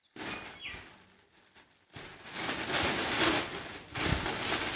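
Clear plastic bags rustling and crinkling as they are handled and opened, louder and busier in the second half.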